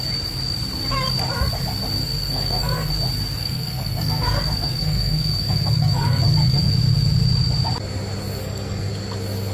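Chickens calling, about four short calls spaced a second and a half apart, over a steady high whine and a low hum that both stop shortly before the end.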